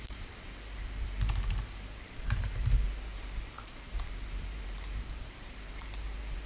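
Computer keyboard and mouse clicking: a few keystrokes, then irregular, scattered mouse clicks. There is one sharper click just after the start.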